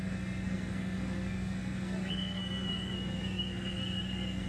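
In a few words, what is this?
whistle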